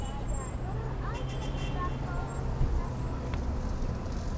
Estadio Hernando Siles - Hernando Siles
por Fernando Hidalgo